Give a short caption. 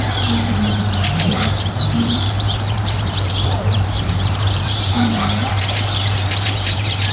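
Many songbirds chirping and singing together, a dense chorus of short high-pitched chirps.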